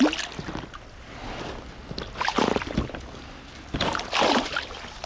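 Small boat being rowed: a few oar strokes swishing through the water, a second or two apart, over a low steady wash of wind and water.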